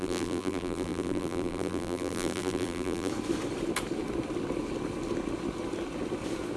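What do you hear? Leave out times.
A steady whirring hum of a running fan, with a few faint clicks and one sharp click late on.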